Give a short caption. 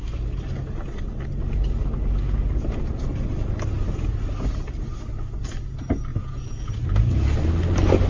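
Toyota FJ Cruiser's 4.0-litre V6 engine pulling the truck slowly along a rough dirt track.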